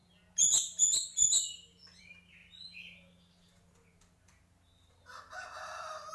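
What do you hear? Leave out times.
Caged oriental magpie-robin (kacer) giving short, scattered high whistled calls and a burst of sharper notes.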